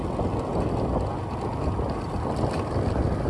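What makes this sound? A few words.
wind noise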